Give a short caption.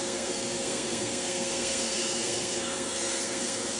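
Hobby spray booth's exhaust fan running with a steady hum, under the hiss of an airbrush spraying black paint.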